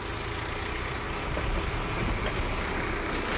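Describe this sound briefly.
Steady machine hum made of several fixed tones, from the power station's machinery, over water rushing out beneath the building.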